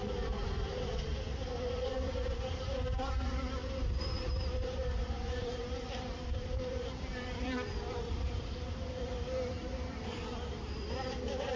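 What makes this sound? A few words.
honeybee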